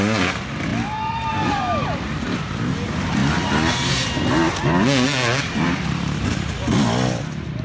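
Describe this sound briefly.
Off-road dirt bike engines revving as several bikes ride past in turn on a dirt trail, each pass a surge of rising and falling pitch as the riders work the throttle and shift.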